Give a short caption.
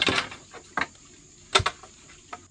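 Irregular sharp knocks and taps, some single and some in quick clusters, over a steady high insect drone such as crickets.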